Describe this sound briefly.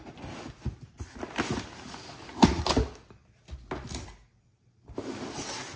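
A cardboard shipping box being opened and unpacked by hand: irregular scraping, rustling and tearing of cardboard and tape, with a few knocks as the box inside is handled.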